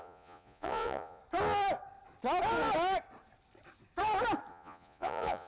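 Coonhound barking treed, standing up against the tree where its quarry is holed up: six loud barks about a second apart, the fourth drawn out longer.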